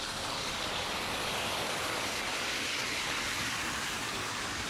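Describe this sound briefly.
Heavy rain with car tyres swishing through standing floodwater on the road.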